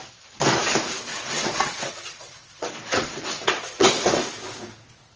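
Clear plastic packaging rustling and crinkling as it is handled and crumpled, in several separate spells, loudest about half a second in.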